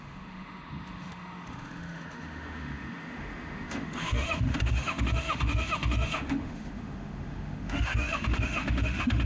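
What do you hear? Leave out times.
A sport quad's electric starter cranking the engine in five short attempts, four in quick succession and a fifth after a long pause, without the engine catching. The engine will not start, a fault the rider is trying to trace: out of fuel, a flat battery or a dead fuel pump.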